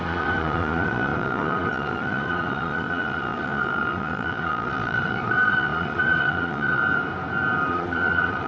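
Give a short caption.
Straddle carriers moving containers.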